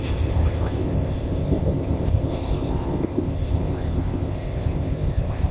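Steady rumble of a passenger train carriage running along the track, with wheels and carriage noise, heard from inside the coach.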